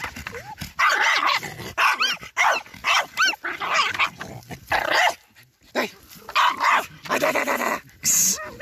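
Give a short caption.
German hunt terrier (Jagdterrier) barking hard and fast at a fox in its earth, in rapid bouts with short pauses between them.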